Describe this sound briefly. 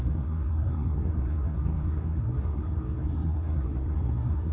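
Steady low hum of a car's idling engine, heard from inside the car.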